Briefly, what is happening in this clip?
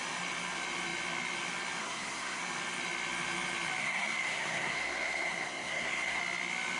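Corded DeWalt electric drill boring a hole in metal.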